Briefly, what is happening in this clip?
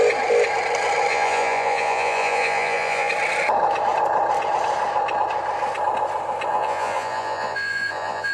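Huina 1569 RC dump truck's electric drive running with a steady whine.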